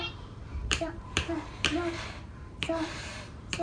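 Small xylophone's bars struck one at a time with mallets: about six short wooden notes with a brief ring, slow and unevenly spaced, as a tune is picked out.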